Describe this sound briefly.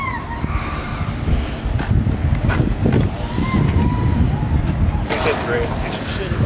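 Indistinct voices of people talking nearby, over a steady low rumble.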